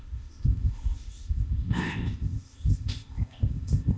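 Close-up eating sounds of people chewing and biting into fried chicken, with irregular smacking and a few brief sharper crunches.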